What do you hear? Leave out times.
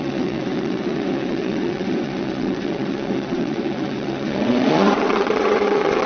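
An engine running steadily at a low idle.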